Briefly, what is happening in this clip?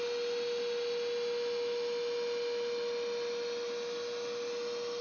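Insignia bagless upright vacuum cleaner running steadily, a constant motor whine over rushing air.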